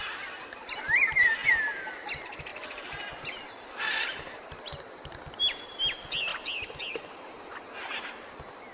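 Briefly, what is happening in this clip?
Birds chirping and calling.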